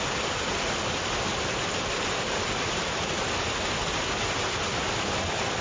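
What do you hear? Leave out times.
Small waterfall pouring over a rock ledge into a shallow pool: a steady rush of falling water, mostly hiss with little deep rumble.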